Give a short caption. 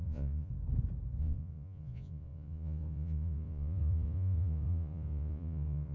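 Low, steady rumble of a car driving, heard from inside the cabin: engine and road noise.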